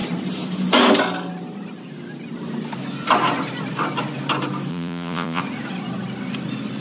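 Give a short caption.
Steel plates and a crane boom's steel box section clanking as they are handled: three sharp metal clanks.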